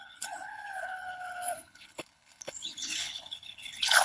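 A rooster crowing, one faint call held at a steady pitch for just over a second. A short burst of rustling noise follows near the end.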